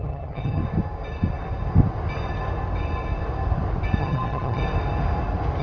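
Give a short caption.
Chime steam whistle of Shay geared steam locomotive No. 5.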